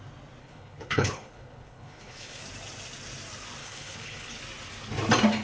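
Kitchen tap running into a wok in a steel sink, a steady hiss of water that starts about two seconds in. A sharp knock comes about a second in, and a louder clatter near the end.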